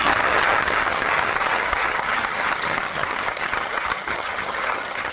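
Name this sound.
audience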